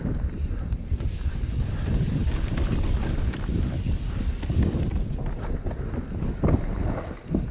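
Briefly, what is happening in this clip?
Wind buffeting the microphone of a mountain bike descending a dirt singletrack, with the tyres running over dirt and gravel and the bike rattling over bumps in many short knocks.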